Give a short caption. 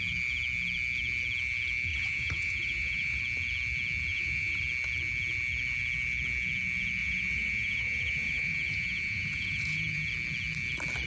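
Night chorus of calling animals, a steady high drone with a fast, even pulsing, over a low uneven rumble.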